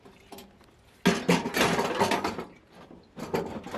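Metal clattering as the red fuel tank of a Coleman 425 camp stove is set down inside the stove case: a dense clatter starting about a second in and lasting about a second and a half, then a few lighter knocks near the end.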